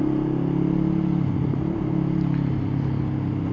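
Honda Rebel 500's parallel-twin engine breathing through an aftermarket full-system exhaust, running steadily while the bike is ridden, with a brief dip in the engine note about halfway through.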